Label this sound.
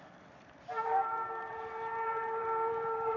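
train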